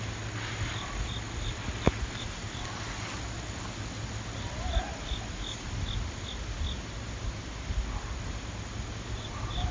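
Insects chirping faintly in an even pulse, about four short high chirps a second, with a second, lower chirping series coming and going. A single sharp click about two seconds in.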